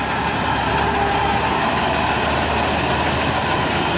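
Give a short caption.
ČD class 735 diesel locomotive's engine running loud close by.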